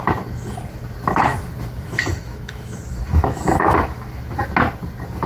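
Small wooden pieces knocking and clacking on a wooden deck as a dog noses and mouths them, with a few separate knocks spread through and lighter ticks between.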